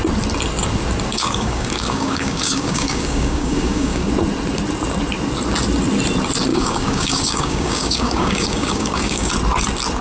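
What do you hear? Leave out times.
Biting and chewing a soft, Baby Yoda-shaped character jelly, with irregular wet mouth clicks and small crunches.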